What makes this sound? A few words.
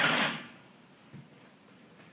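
wheelchair lift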